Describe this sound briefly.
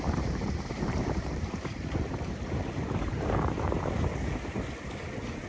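A moving boat: wind buffeting the microphone over the rush of water along the hull, a steady noisy rumble with no clear engine tone.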